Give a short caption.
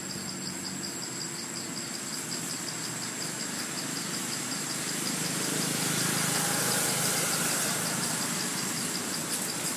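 Forest ambience: insects keep up a steady, rapidly pulsing high trill over a low engine hum.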